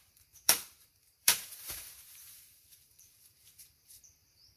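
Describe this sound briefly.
Steady chopping with a blade.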